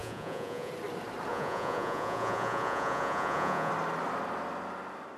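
An engine running steadily, fading out near the end.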